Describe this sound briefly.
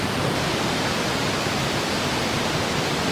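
Steady rush of white water from a fast river tumbling over rocks below a bridge, close to a waterfall.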